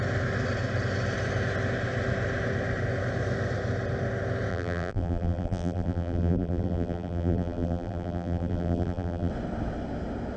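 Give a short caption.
Claas Lexion combine harvester and a Fendt tractor with a chaser bin working close by while harvesting barley: a loud, steady machine drone.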